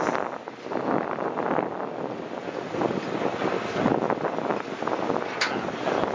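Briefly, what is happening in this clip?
Hitachi Zaxis 200 hydraulic excavators and diesel dump trucks at work: a steady run of engine noise with clatter from the digging.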